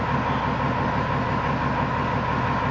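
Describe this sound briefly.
ZSU-23-4 Shilka tracked anti-aircraft vehicle's diesel engine running steadily as the vehicle inches forward, with a steady high whine over the rumble.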